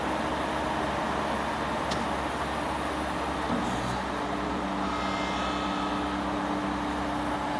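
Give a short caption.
Terex TXV60 skid steer's diesel engine running steadily while the hydraulics raise the loader arms and bucket.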